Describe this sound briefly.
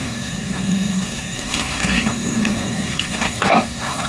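A thin metal pick scratching and scraping in Petrobond casting sand around a plastic pattern, in short scattered strokes.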